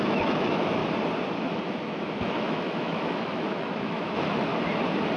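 Steady rushing of a waterfall's falling water, an even hiss-like roar with no other distinct sound in it; right at the end it jumps suddenly louder.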